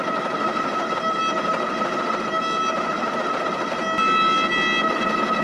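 Hydraulic forging press running with a steady whine and hum from its pump while hot steel is squeezed between flatting dies. About four seconds in there is a sharp click, and the whine grows louder and shifts in pitch for about a second.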